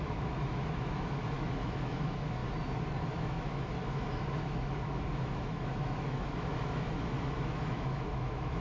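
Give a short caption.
Steady noise inside a sailplane cockpit, even and unbroken, with a low hum underneath.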